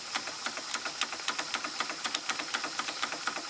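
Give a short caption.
Wilesco D28 toy steam engine running fast on live steam, a rapid, even beat of steam exhaust and mechanical clatter from the piston, crank and flywheel over a steady hiss.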